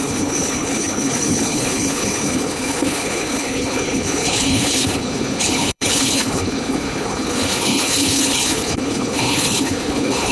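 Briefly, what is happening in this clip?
Small DC-motor PCB drill with a brass chuck running at a steady hum, with short bursts of high hiss again and again as the bit bores holes through the copper-clad circuit board.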